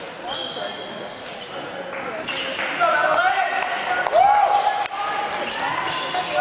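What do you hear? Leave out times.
A basketball bouncing on a hardwood court, mixed with players' and spectators' voices calling out, echoing in a large gymnasium.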